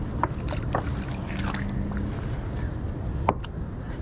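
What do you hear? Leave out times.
Gill net being hauled and worked by hand from a kayak: a steady low rumble of water and air, with a few small sharp clicks and taps from the net and boat.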